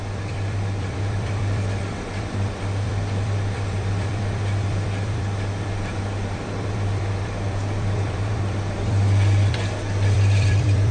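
A steady low electrical hum that grows louder for the last couple of seconds.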